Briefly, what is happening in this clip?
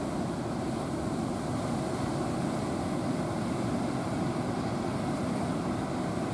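Heavy surf: a steady roar of large waves breaking, slowly growing louder, with a faint steady engine hum underneath.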